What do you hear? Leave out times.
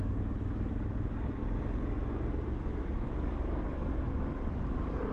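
Honda Africa Twin's parallel-twin engine running at a steady cruise on the move, mixed with a continuous rush of riding noise.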